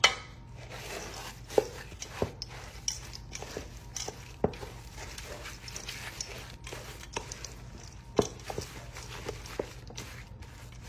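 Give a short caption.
Spoon stirring a thick mix of shredded hash browns, soup and cheese in a stainless steel mixing bowl: irregular knocks and scrapes of the utensil against the metal bowl.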